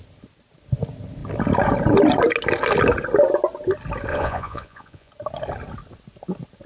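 Underwater bubbling and gurgling water noise, heard through a waterproof camera housing. It builds about a second in, is loudest in the middle and fades about halfway through, with a few smaller gurgles later.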